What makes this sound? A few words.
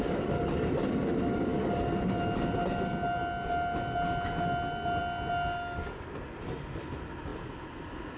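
level crossing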